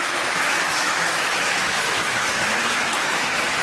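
Spectators applauding with steady clapping, in response to a point just scored in a kendo bout.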